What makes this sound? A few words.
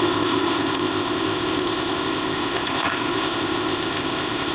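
handling knocks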